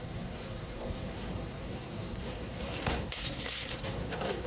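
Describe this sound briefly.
Picture frame set down and worked on with a hand screwdriver: short clicks, knocks and scraping as screws are driven through a metal hanging ring into the frame's hardboard backing.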